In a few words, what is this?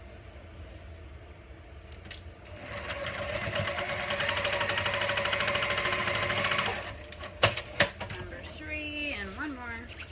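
sewing machine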